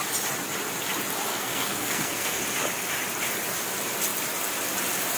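Steady rain falling on a concrete rooftop: an even hiss with a patter of drops.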